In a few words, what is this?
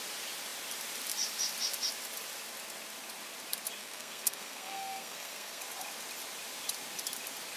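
ambience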